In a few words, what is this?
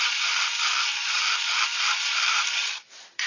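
bench grinder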